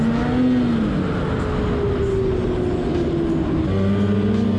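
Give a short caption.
Polaris Switchback Assault two-stroke snowmobile engine running while riding, its revs rising and falling several times as the throttle is worked.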